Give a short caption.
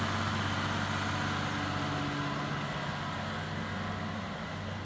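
John Deere 6150R tractor's six-cylinder diesel engine running at a steady speed as the tractor is driven.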